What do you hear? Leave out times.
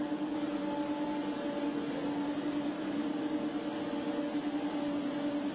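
PP-R pipe extrusion line running in production: a steady machine hum with a strong low tone and several fainter higher tones over an even hiss, unchanging throughout.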